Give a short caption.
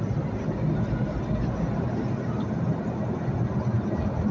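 Steady road and engine noise of a moving vehicle in city traffic, heard from inside the cabin.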